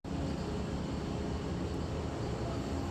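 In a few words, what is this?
ferry engine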